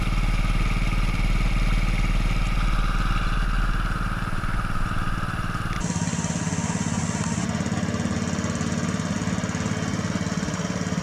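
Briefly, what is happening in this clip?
Small gas engine with a recoil starter pushing a homemade PVC boat, running steadily at a constant speed. It is heard up close.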